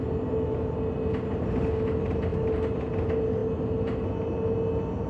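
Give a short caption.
MAN NG 273 T4 articulated city bus running on LPG, under way, its engine and driveline giving a deep rumble with a steady whine over it and a few light rattles.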